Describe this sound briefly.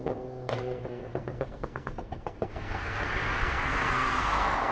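Volkswagen Golf R and GTI hot hatches accelerating hard, their turbocharged four-cylinder engines revving up through the gears.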